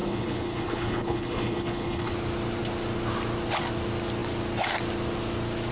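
Insects chirping, a high pulsing note about twice a second. Two short sharp strikes about three and a half and four and a half seconds in, a match being struck and flaring.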